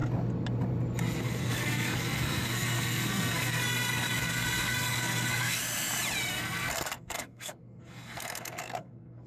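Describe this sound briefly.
Cordless driver with a nut-driver bit fastening screws into a sheet-metal control box. First come scattered small clicks of handling.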